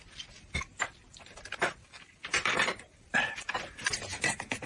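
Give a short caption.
Close-miked eating sounds in short, irregular bursts: lettuce leaves and thin pancakes handled and crunched, chewing and mouth sounds, with a few clinks of dishes.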